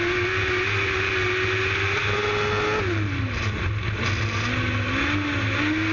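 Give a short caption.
Lightning Sprint race car's engine heard on board at speed on a dirt oval.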